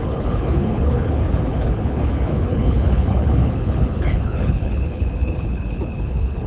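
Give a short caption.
New York City Subway trains on the elevated tracks: steel wheels squealing in wavering high-pitched tones over a steady rumble of wheels on the structure.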